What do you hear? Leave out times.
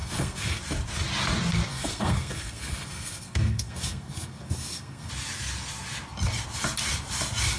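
A long, thin wooden rolling pin (oklava) rolling and rubbing dough thin on a floured granite counter.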